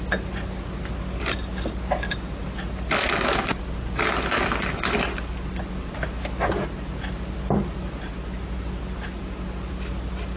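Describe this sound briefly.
Kitchen handling sounds around a ceramic dish.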